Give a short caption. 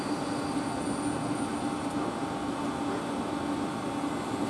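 ÖBB class 1216 Taurus electric locomotive hauling a railjet, moving slowly alongside the platform.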